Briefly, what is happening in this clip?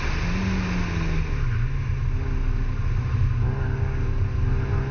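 VW Polo Cup race car's 1.4-litre engine running hard on a track run, revving up and dropping back several times as it is driven through gears and corners.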